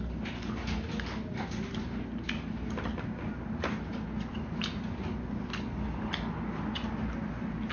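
Someone eating with metal chopsticks: chewing, and irregular small sharp clicks of the chopsticks against plates and food, over a steady low hum.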